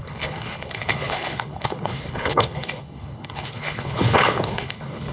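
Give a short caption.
Hardcover picture book being opened and its pages turned by hand: paper rustling and crinkling in several short bursts.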